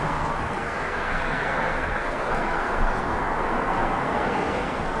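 Steady hiss of road traffic going by, with no distinct knocks or voices.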